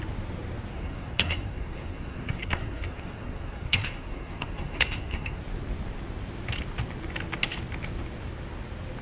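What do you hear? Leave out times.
Computer keyboard being typed on, space bar included: scattered single keystrokes and short clusters of taps.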